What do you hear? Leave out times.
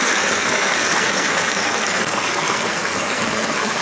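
Steady rush of water flowing along a small stream channel.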